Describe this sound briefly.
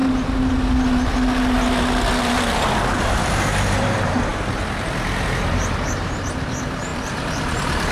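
City road traffic heard from a bicycle: a motor vehicle's engine runs with a steady hum over a low rumble.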